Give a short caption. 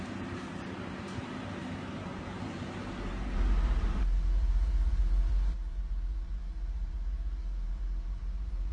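Rubble crashing down as a building section collapses under an excavator's demolition.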